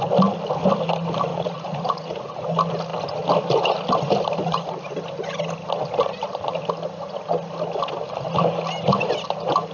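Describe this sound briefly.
Irregular splashing and sloshing of water around the boat, with a low steady hum underneath.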